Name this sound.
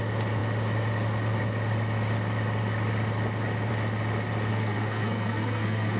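boat engine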